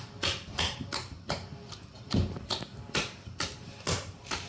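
A bare hand beating soft bara batter in a stainless steel bowl: a steady run of wet slaps, about two to three a second, with one heavier slap a little past the middle.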